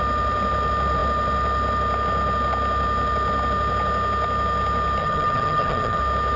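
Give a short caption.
A motor running steadily, heard underwater.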